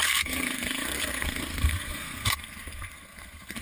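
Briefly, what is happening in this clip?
KTM 400 dirt bike engine running through changing revs as it climbs a rocky singletrack trail, its pitch wavering up and down. Knocks and clatter from the bike over rocks come through.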